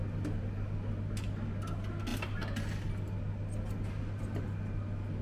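Steady low hum of claw-machine arcade ambience, with scattered light clicks and clinks.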